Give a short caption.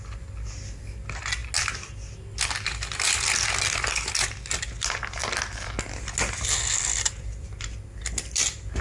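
Small toy cars clicking and clattering against one another as they are lined up and pushed by hand.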